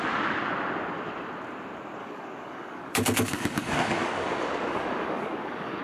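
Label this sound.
machine gun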